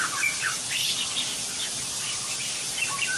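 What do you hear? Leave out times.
Taiwan barbets calling.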